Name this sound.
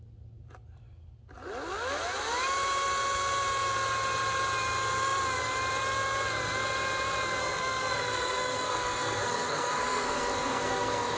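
chainsaw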